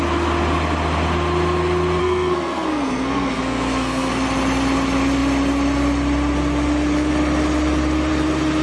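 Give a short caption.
Eurowings Discover Airbus A330's twin turbofan engines running at taxi power with a steady whine and hum.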